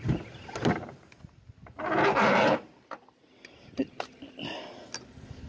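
Footsteps and rustling through long grass and weeds. A loud brushing rustle lasts under a second about two seconds in, and several sharp clicks follow in the second half.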